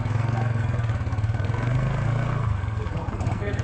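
Motorcycle engine running at low speed while riding, its note rising slightly about two seconds in and then easing back.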